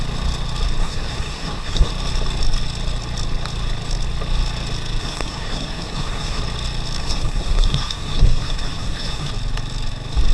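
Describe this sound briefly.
Engine of a two-wheel-drive all-terrain motorcycle running steadily under way, with low thumps now and then.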